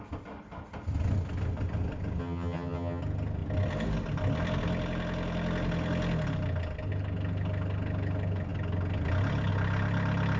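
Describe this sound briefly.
1985 Volkswagen Jetta's 1.6-litre naturally aspirated diesel engine cold-starting at −22 °C after two weeks standing.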